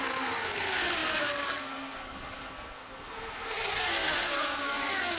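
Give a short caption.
IndyCar race cars, naturally aspirated Honda V8s, passing at full racing speed.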